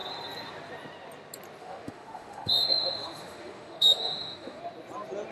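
A referee's whistle is blown twice, about a second and a half apart: short, shrill blasts that stop the action. Arena crowd chatter runs underneath.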